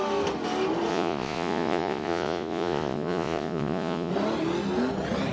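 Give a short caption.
Cars doing donuts and burnouts: engines revving up and down again and again over continuous tyre squeal.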